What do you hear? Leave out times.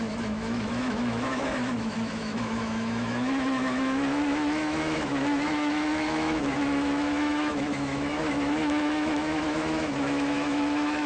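Peugeot 306 Maxi rally car's naturally aspirated 2.0-litre four-cylinder engine, heard from inside the cockpit while it is driven flat out. The revs climb and drop again and again.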